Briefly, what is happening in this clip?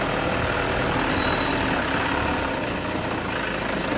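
Vehicle engine running steadily as it drives along a rough, muddy road, with a few short knocks from the bumpy surface.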